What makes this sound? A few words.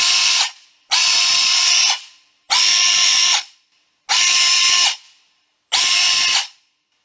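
airsoft gun motor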